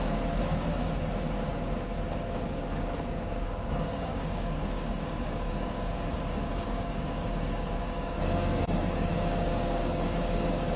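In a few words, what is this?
crane engine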